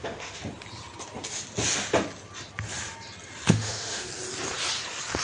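Scattered knocks and light rustling, the loudest a dull knock about three and a half seconds in.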